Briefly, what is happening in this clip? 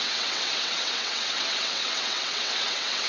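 Xebex air bike pedaled hard: its fan whooshes steadily, with the whirr of the drive.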